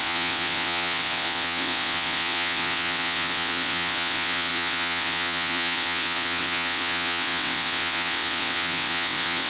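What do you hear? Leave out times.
BOPP self-adhesive tape slitting machine running at a steady speed: a constant, loud whirring hiss.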